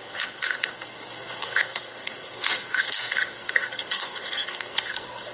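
Light clicks and taps of small metal and plastic parts being handled in a laptop's drive bay as the hard drive's holding bracket is taken out, with two sharper clicks near the middle and a soft scraping after them.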